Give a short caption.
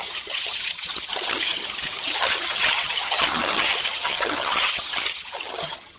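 Water scooped by hand and splashed over an elephant lying in a shallow river: repeated, irregular splashing and sloshing.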